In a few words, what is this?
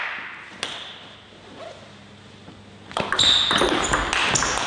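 table tennis ball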